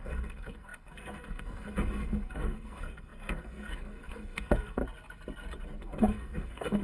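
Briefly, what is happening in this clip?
Water splashing and gurgling irregularly against the hull of a small lateen-rigged sailing dinghy under way, over a low steady rumble.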